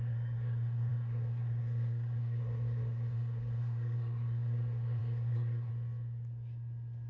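A steady low hum with one unchanging pitch, a little quieter in the last couple of seconds, with a few faint clicks near the end.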